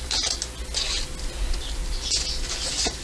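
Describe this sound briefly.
Scissors trimming the edge of a folded manila file folder: a string of short snips, each a brief rasp with a small click of the blades.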